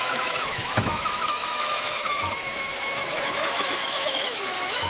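Radio-controlled racing monohull boat running at speed: a steady high whine that wavers in pitch, over the hiss of spray off the hull.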